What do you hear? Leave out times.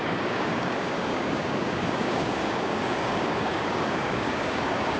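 Choppy, storm-churned ocean surf washing below the pier: a steady, even wash of water with no single wave crash standing out.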